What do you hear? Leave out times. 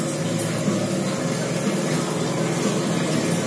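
Ultrasonic mist maker running submerged in a tub of water, agitating the surface into a steady bubbling water noise as it makes fog.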